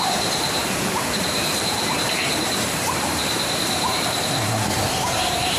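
Outdoor ambience: an insect trills steadily at a high pitch, stopping briefly now and then, while a bird gives short rising calls about once a second.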